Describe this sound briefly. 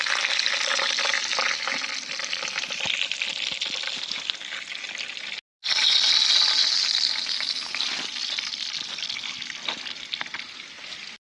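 Steak and chili peppers sizzling in hot oil in a frying pan, with occasional stirring and scraping. The sizzle cuts out abruptly a few times.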